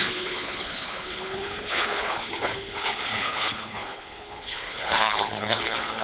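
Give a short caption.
OXY 4 electric RC helicopter with a Scorpion brushless motor spooling up.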